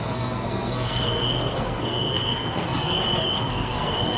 city noise subway station
Some city noise recorded in a not very busy subway station in Shenzhen, China.
automatic-door, broadcast, city-noise, field-recording, subway, train